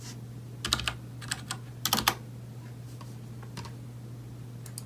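Keystrokes on a computer keyboard: a few irregular clusters of clicks, with the busiest ones about a second and two seconds in. A faint steady hum runs underneath.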